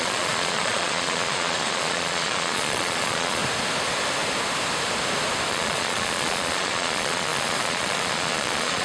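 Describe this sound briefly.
Creek water cascading over a series of low rock ledges, a steady rush of white water.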